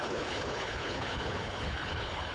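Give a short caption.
Jet engines of an Airbus A321 airliner passing low overhead on approach. The rushing jet noise carries a faint high whine.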